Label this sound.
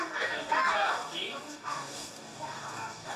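children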